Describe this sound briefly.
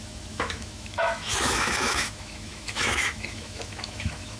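A person slurping chewy spicy noodles from a bowl.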